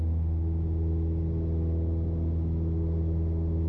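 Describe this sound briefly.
Single-engine Cessna's piston engine and propeller running steadily at high power during takeoff and climb-out, heard inside the cabin as a loud, even drone.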